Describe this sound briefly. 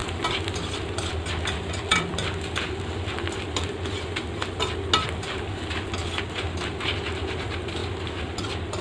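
Gond (edible gum) pieces frying in hot ghee in a kadhai, sizzling steadily while a metal slotted spoon stirs and turns them, with many light clicks and scrapes of the spoon against the pan.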